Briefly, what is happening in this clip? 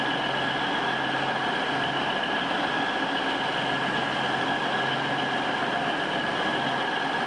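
Class 153 diesel multiple unit standing at the platform with its engine idling: a steady hum with a constant high-pitched whine over it.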